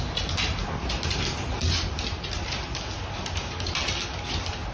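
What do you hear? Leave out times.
A beagle's claws clicking and tapping on a wooden floor as it trots about.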